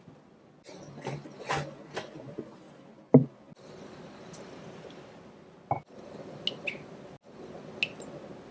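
Soft rustling and pressing of dumpling dough as a dumpling is pleated and set down, with a light knock about three seconds in. Then a few light clinks of a wooden spoon against a glass bowl and small drips of soy sauce falling from the spoon into it.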